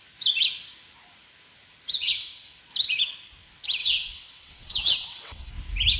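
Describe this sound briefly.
A bird calling over and over.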